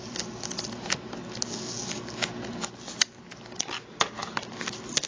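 Plastic wrapping on a DVD case crinkling and crackling in irregular sharp clicks as fingers pick at it and try to tear it open.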